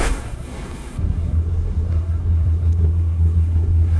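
Wind rumbling on the camera microphone: a steady low rumble that sets in about a second in, after a brief hiss at the start.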